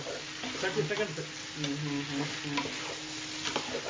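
Metal spatula stirring and turning diced chicken, capsicum and onion in a hot pan, food sizzling with repeated scraping clicks of the spatula against the pan.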